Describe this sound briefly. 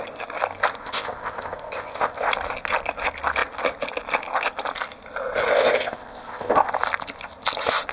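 Close-miked eating sounds.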